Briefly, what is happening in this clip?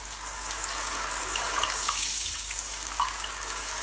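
Handheld shower spray running steadily onto a waterproof sock on a foot and splashing on the shower tray: an even hiss of falling water.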